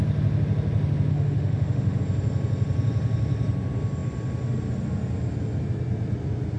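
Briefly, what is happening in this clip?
Caterpillar C13 inline-six diesel of a NABI transit bus, heard from inside the cabin: idling.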